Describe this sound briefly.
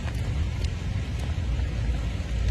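Steady outdoor background noise: an even hiss over a low rumble, with scattered faint ticks.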